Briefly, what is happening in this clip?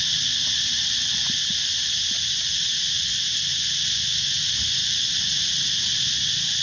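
A steady high-pitched insect drone, several buzzing pitches layered without a break.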